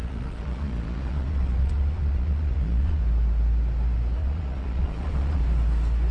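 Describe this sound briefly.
Jeep Wrangler JL Rubicon running on the trail, a steady low rumble that swells in loudness a few times as the throttle comes on and off.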